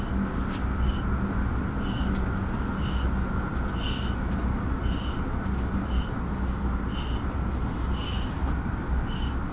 Öresundsbron, Sweden - Øresund train
Into the Øresund train, called Öresund in swedish. This is a train which begins from Copenhagen (Denmark) and goes to Malmö (Sweden). The train rides into a tunnel in Denmark and 'into' a bridge in Sweden. This recording is the end of the course, arriving in Malmö.